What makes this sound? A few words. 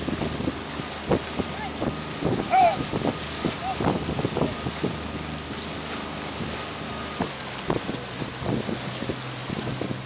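wind noise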